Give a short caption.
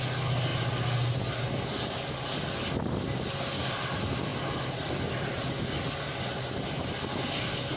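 An express train running at speed, heard from on board: the steady low drone of the hauling EMD WDP-4D diesel locomotive's engine over the continuous rush of wheels and air.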